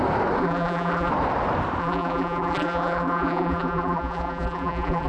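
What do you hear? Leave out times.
Motor vehicles passing on the road beside a moving bicycle, over steady wind and road noise.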